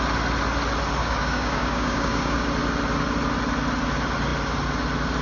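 1972 Allis-Chalmers 220 tractor's turbocharged six-cylinder diesel running steadily at low speed as the tractor pulls away, growing slightly fainter.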